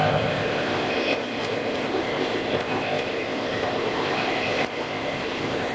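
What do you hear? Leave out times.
Freight train of enclosed autorack cars rolling past at speed.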